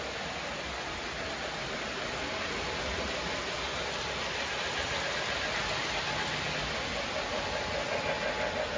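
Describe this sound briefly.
Several model trains running at once on a layout: a steady rolling rumble of wheels on track and electric motors.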